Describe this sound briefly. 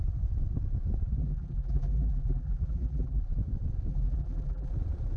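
Motorcycle on the move: heavy wind buffeting on the microphone over the engine running, steady throughout.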